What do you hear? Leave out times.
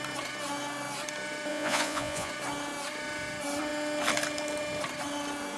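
Vertical log splitter's motor running with a steady drone while short rounds of firewood are split.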